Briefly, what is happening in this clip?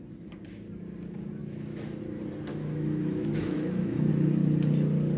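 Janome 680 sewing machine worked by a foot treadle, stitching a buttonhole.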